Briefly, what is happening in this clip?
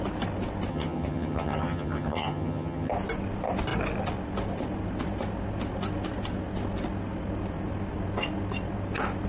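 Chef's knife chopping green onions on a cutting board.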